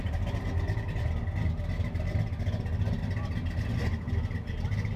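1968 Chevrolet Impala's 327 V8 running at low speed as the car pulls slowly away, a steady, deep exhaust rumble with no hard revving.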